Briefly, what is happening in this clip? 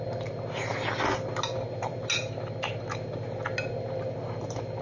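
Eating at a table: a spoon clinking against dishes in scattered taps, with chewing, over a steady low hum.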